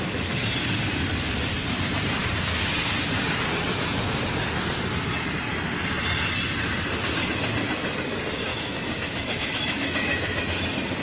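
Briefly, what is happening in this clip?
Freight train cars rolling past at speed, a steady rumble with the wheels clicking over rail joints.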